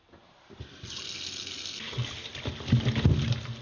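Kitchen tap turned on about a second in, water running into a stainless steel sink over celery and spring onions being rinsed by hand, with light knocks from handling the vegetables.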